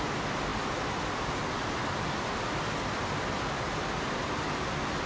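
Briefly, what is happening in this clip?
Heavy rain falling in a steady, even downpour, with no thunderclap.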